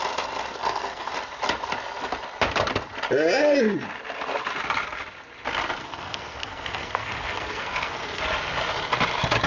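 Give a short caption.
Plastic toy-train set clicking and rattling.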